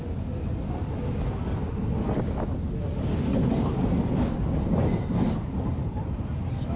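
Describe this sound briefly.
SBF Visa spinning coaster car rolling along its steel track, a steady loud rumble with a dense clatter of small clicks from the wheels.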